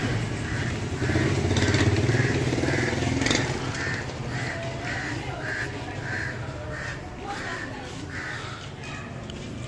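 A crow cawing over and over, about one and a half calls a second, with a steady low rumble underneath.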